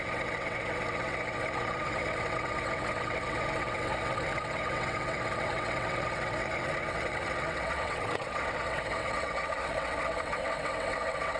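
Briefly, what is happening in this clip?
A 66/80cc Chinese two-stroke bicycle engine kit running at a steady cruising speed, a constant high-pitched drone with no change in pitch.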